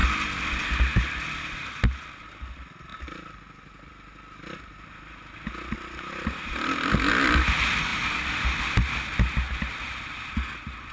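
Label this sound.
dirt bike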